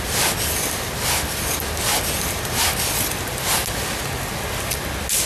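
Carbon-steel bushcraft knife blade shaving curls down a wooden stick to make a feather stick: repeated scraping strokes, about one a second. Two sharp clicks stand out, the louder one about five seconds in.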